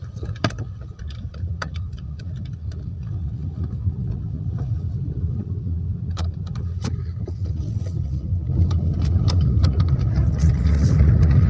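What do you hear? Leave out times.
Road noise inside a moving car.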